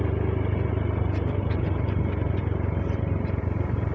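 A vehicle driving steadily over an unpaved sand-and-gravel road: a constant low engine hum under the hiss of the tyres on the loose surface.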